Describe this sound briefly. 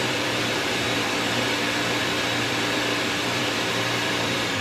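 Ninja countertop blender running steadily, pureeing cooked broccoli, cauliflower and broth into a smooth soup: a loud motor whir over a low hum.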